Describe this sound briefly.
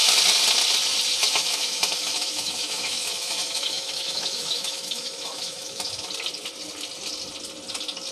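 Fresh curry leaves sizzling in hot oil in a kadai with cumin seeds and green chillies. The hiss is loudest just after they go in and fades steadily as they crisp.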